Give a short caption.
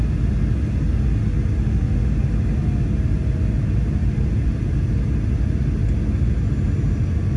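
Boeing 737-800's CFM56 engines and airflow heard inside the cabin during final approach: a loud, steady rumble with a steady low hum.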